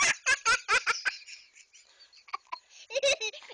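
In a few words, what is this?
child laughing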